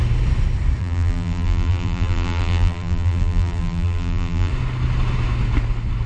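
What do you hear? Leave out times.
Motorcycle at road speed: a steady low rush of wind on the microphone, with the engine's note faintly rising and falling underneath as the bike speeds up and slows through the bends.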